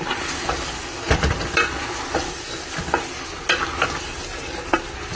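A wooden spoon stirs chopped spinach and lamb in an aluminium pressure cooker pot, knocking against the pot's side now and then at irregular intervals. Under it the masala sizzles faintly in the oil.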